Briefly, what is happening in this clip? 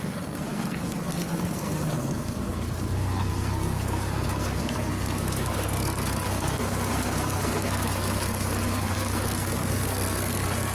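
Outboard motor on an inflatable PVC boat running at low speed.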